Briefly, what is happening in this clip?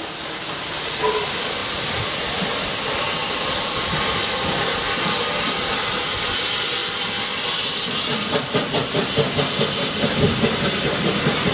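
USATC S160 2-8-0 steam locomotive arriving with a steady hiss of steam.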